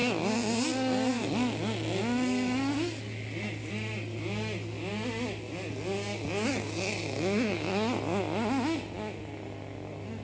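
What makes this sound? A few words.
RC car engine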